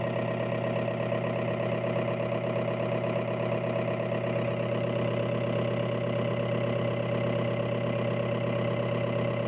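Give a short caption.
Common rail injector test bench running steadily under rail pressure, its drive motor and high-pressure pump giving a constant mechanical hum with a fine, rapid pulsing texture.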